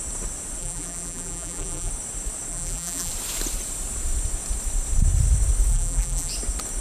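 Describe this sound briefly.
Insects droning steadily in an even, high-pitched drone.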